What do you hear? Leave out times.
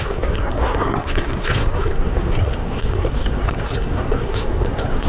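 Close-miked mouth sounds of a person chewing hand-fed mouthfuls of rice, with many short, sharp, wet clicks and smacks of the lips and tongue over a steady low hum.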